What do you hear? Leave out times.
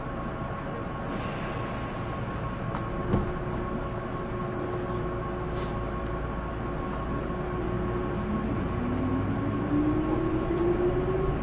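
Keihan 8000 series electric train with a steady hum of on-board equipment and a few short knocks.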